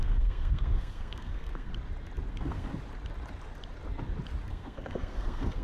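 Wind buffeting the microphone and choppy waves slapping against a fishing boat's hull, heaviest in the first second and again near the end, with faint regular ticks throughout.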